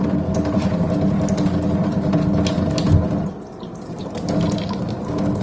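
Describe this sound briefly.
Kitchen tap running into a stainless steel sink with a steady humming tone, while a knife is scrubbed with a sponge under the stream; small clicks and scrapes of the blade and sponge.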